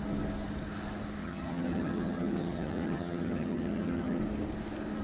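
Wind and ride noise rushing over an action camera's microphone on a bicycle, with a steady low hum that sets in just as it begins.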